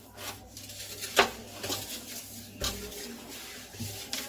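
Hands kneading and pressing chhena with maida against a steel plate, with soft rubbing and irregular sharp clicks and knocks, the sharpest about one and a half seconds in.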